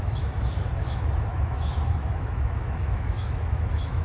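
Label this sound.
bird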